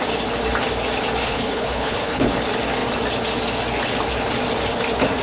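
Chicken back pieces frying in a pan of oil: a steady sizzle with fine crackling, and two louder pops, about two and a half seconds in and near the end.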